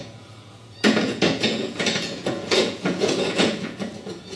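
Irregular metallic clinks and knocks from the cutter deck of a Greenfield ride-on mower as a V-belt is worked into its pulley by hand. There is one knock at the start, then a quiet second, then a run of small clanks and rattles.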